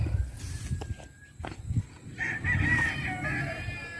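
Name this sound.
rooster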